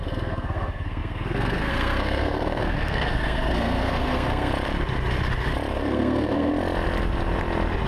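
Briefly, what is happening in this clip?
125cc single-cylinder pit bike engine revving up and down as the bike is ridden, the pitch rising and falling with the throttle, over a steady rumble of wind on the onboard microphone.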